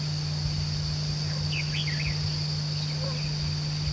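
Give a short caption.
Forest ambience: a steady high-pitched insect drone.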